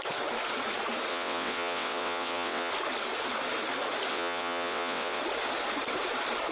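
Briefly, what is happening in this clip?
Stream water running steadily.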